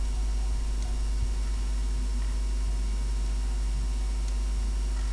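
Steady low electrical hum with constant hiss underneath, the background noise of a desktop recording setup, with a few faint clicks.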